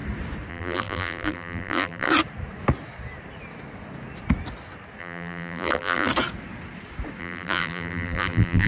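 Kitchen knife cutting eggplant on a wooden cutting board: a dozen or so irregular sharp knocks as the blade strikes the board, with pauses between cuts.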